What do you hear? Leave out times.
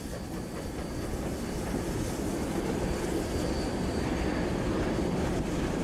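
Steam locomotive hauling an excursion train past.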